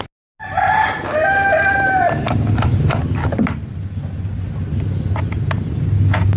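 A rooster crows once, about a second in, one call lasting under two seconds. Then come sharp clicks and knocks of plugs and cables being handled, as a power plug is pushed into a power strip.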